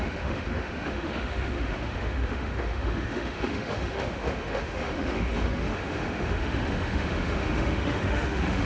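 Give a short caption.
Covered hopper cars of a long freight train rolling past: a steady low rumble of steel wheels on rail with dense, rapid clicking and clatter.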